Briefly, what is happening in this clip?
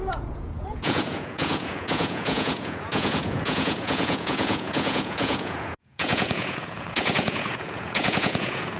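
Kalashnikov-pattern assault rifles firing on full automatic into the air. First come short bursts of a few rounds each.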